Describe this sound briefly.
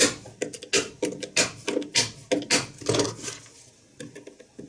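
Electrician's combination pliers working nails out of a plywood board: a run of irregular sharp metal clicks and knocks as the jaws grip, lever and pull the nails.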